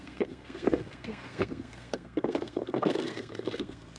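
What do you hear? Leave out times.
Split firewood pieces being handled by gloved hands.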